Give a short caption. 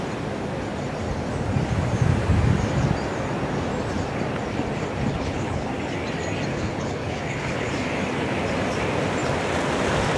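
Starling murmuration: many faint high chirps over a steady outdoor hiss.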